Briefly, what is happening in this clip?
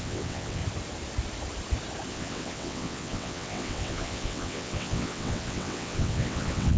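Waterfall pouring down a rock face into a pool: a steady, even rush of falling water.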